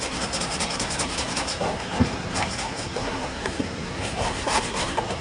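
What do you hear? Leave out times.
Black felt-tip marker scribbling on paper in faint, repeated short strokes as it colours in small dark areas.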